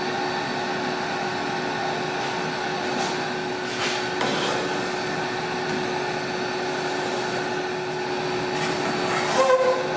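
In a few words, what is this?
spoon and machine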